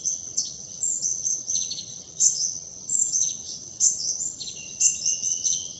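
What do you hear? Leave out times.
Male black-throated sunbird calling without a break: rapid, sharp, high-pitched notes.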